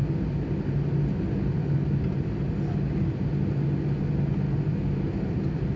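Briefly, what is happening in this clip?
Airbus A320-214 taxiing on its CFM56-5B engines at low power, heard inside the cabin as a steady low hum that does not change.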